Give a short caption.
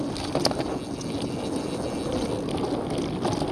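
Mountain bike rolling over a dirt and loose-rock trail: tyres crunching on gravel and stones, with frequent sharp rattles and knocks from the bike jolting over bumps, under a steady rush of wind on the camera microphone.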